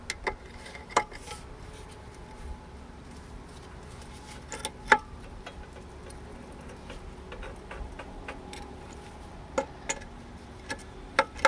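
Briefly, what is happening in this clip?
Adjustable wrench clinking against the nut on a rusty disc harrow gang bolt as it is worked tight.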